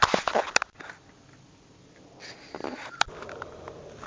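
Footsteps and camera handling in dry woodland litter: a cluster of sharp crackles and knocks in the first second, a quieter stretch, then more crackling and a sharp click about three seconds in.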